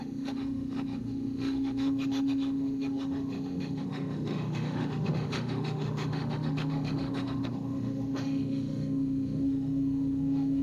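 Red Sharpie marker tip scratching on paper in a quick run of short strokes, colouring in a pattern, over a steady low hum.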